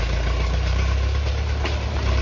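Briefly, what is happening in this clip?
Caterpillar crawler bulldozer's diesel engine running steadily as the dozer works.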